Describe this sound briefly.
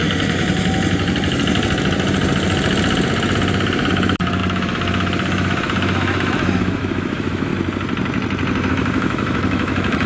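Kubota RT120 power tiller's single-cylinder diesel engine running steadily as it pulls a trailer, heard in several shots cut together, so the sound shifts abruptly a few times.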